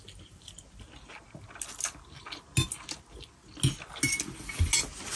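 Cutlery clinking against plates during a meal: four short, sharp clinks roughly a second apart, with quiet in between.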